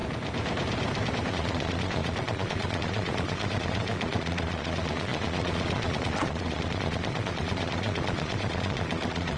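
Rapid, continuous fire from a bank of 12.7 mm (.50 calibre) machine guns in an F-86 Sabre's nose: one long unbroken burst, with a single sharper crack about six seconds in.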